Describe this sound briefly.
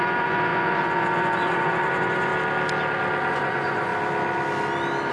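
ACA Cyclone dual-tone electromechanical warning siren, running without its top lid, winding slowly down: its two-tone chord sinks gently in pitch and fades.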